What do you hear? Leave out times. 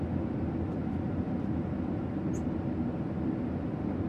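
Steady drone of an airliner cabin in flight: engine and airflow noise, deepest and strongest low down, with a few faint ticks now and then.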